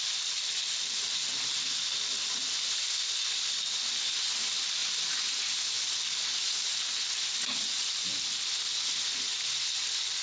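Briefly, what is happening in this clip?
Chicken wings deep-frying in a steel wok of hot oil, a steady sizzle.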